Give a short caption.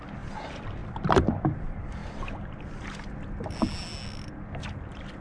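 Water lapping and slapping against the hull of a jet ski drifting at sea, under a low steady hum.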